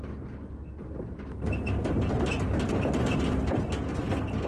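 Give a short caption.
Calves' hooves knocking and clattering on the floor of a stock trailer as they are loaded, with the trailer panels and gate rattling in irregular bumps, over a steady low hum.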